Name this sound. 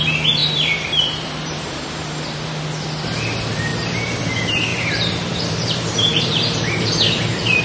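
bird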